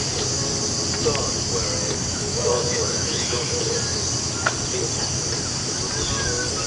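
Steady, high-pitched chorus of insects, unbroken throughout, with a single faint tick about four and a half seconds in.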